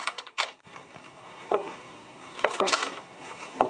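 Metal spoon scraping the seeds and stringy pulp out of a halved spaghetti squash into a plastic container, with a few short sharp knocks in between.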